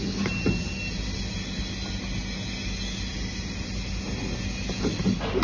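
Teflon tape wrapping machine for threaded fittings running with a steady mechanical whir, with a click about half a second in and a louder clatter near the end as a fitting is pushed into the wrapping head.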